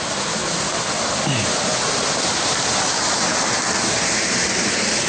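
Small waterfall splashing over rocks: a steady rush of falling water that grows gradually louder.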